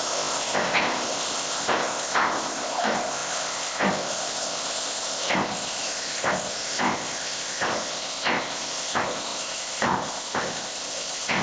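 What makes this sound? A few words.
sledgehammer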